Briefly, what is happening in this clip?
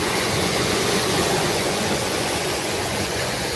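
Sea waves breaking and washing up the beach.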